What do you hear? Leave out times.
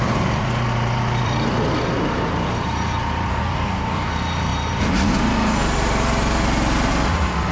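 Frontier OS27 bandsaw mill's small petrol engine running steadily under load while the band blade cuts along a spruce log.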